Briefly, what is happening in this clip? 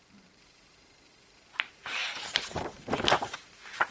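Paper rustling and crinkling as a fold-out lyrics sheet is unfolded by hand, in several bursts with quiet pauses between.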